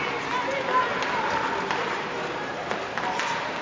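Sound of a youth ice hockey game in an arena: short shouts and calls from players and onlookers over a steady scraping haze of skates on the ice, with a sharp clack of stick on puck about three seconds in.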